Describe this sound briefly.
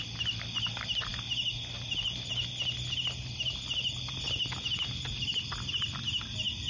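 Night insects.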